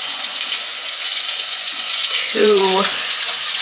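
Seasoned chicken breast frying in hot bacon fat in a saucepan: a steady crackling sizzle full of small pops, growing busier past the halfway point.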